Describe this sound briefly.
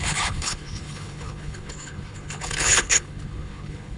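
Flat metal spoon scraping and shaving thick frost build-up off the inside walls of a freezer, a run of gritty scraping strokes.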